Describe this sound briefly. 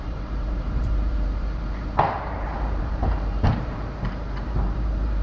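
Steady low rumble with a few faint knocks.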